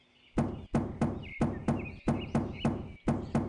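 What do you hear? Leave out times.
Birds chirping throughout.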